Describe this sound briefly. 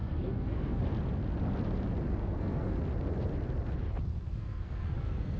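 Wind buffeting the microphone of a GoPro Hero 9 with no windscreen fitted, while it rides along on a moving bicycle.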